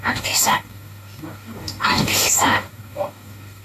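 A person whispering softly, two short breathy phrases, the second a little louder.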